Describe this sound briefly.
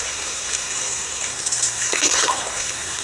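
River water splashing and trickling around a fishing net worked from a small boat.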